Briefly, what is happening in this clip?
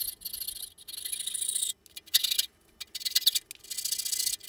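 Coping saw cutting a thin strip of wood.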